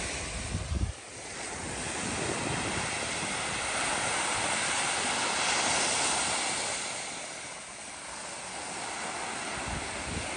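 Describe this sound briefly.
Small surf waves breaking and washing up a sandy beach.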